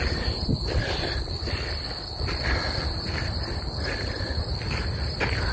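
Crickets trilling steadily, with footsteps on gravel.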